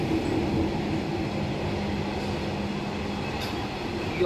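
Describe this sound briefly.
Kanpur Metro train running, heard from inside the carriage: a steady rumble of running noise with a constant low hum and a few light clicks.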